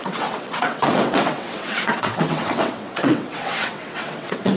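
Irregular knocks and scrapes of a large knife trimming the husk off a young green coconut on a wooden chopping block, the sharpest knock about three seconds in.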